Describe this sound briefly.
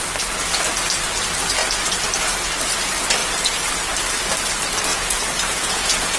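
Steady rainfall: an even hiss with many single drops ticking sharply on top.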